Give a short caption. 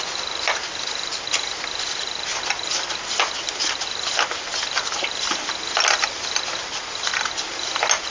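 Small, irregular metal clicks and scrapes of a hand screwdriver working a small screw into a steel joystick rocker bracket.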